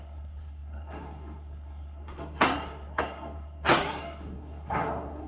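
White aluminum trim coil being bent on a portable siding brake: a series of four sharp metallic clanks and rattles from the brake and the thin sheet, the third the loudest, over a steady low hum.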